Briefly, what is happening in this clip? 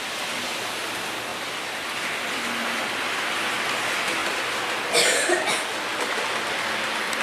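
Steady rolling hiss of a model train running along the layout's track.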